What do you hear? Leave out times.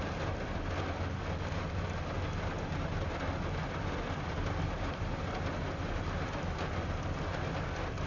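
Steady heavy rain mixed with a continuous low rumble from a BNSF mixed freight train rolling past.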